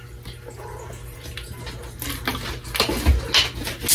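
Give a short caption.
Kitchen handling noises.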